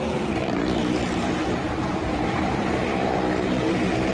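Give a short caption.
Motorcycle engines revving as riders circle the wall of a wooden well-of-death drum.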